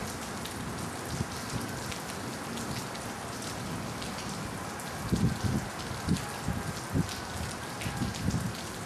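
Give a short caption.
Steady rain falling in a severe thunderstorm.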